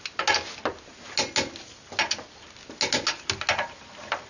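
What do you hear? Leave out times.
Ratcheting torque wrench clicking in repeated short runs as wheel bolts are tightened.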